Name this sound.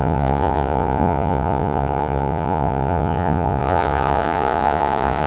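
motor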